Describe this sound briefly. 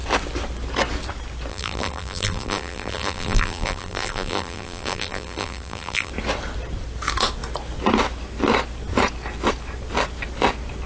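Close-up eating sounds: a steady run of crisp crunches and chewing from breaded fried asparagus and raw carrot.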